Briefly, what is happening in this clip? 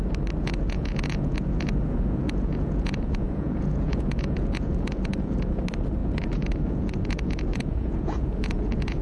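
A car driving, with a steady low road-and-engine rumble and many irregular sharp clicks scattered through it.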